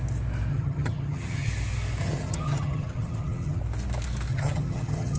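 Steady low motor hum, with a few faint clicks and rustles of hands working rope and a roll of electrical tape.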